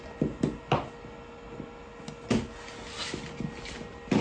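Several short knocks and clicks of handling on a wooden table, spaced irregularly, with the loudest one near the end, over a faint steady hum.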